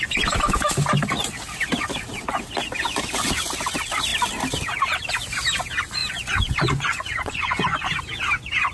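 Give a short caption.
A flock of chickens, mostly young white meat birds, clucking and peeping nonstop as they crowd in and peck at freshly scattered feed.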